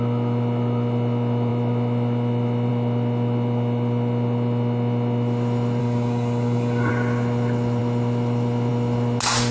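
A steady low hum, with one sharp bang about nine seconds in.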